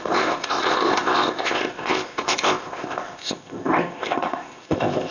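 Close-up eating sounds: chewing spaghetti, with utensils clicking and clinking against a plate in irregular short bursts, and a sharp knock about five seconds in.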